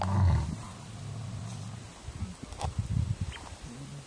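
Male lion vocalising: a deep call about half a second in, then a run of short low grunts a little past the middle.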